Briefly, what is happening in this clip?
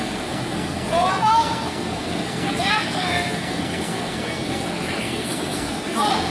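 Steady hum of a large metal hall, with a murmur of people in the background.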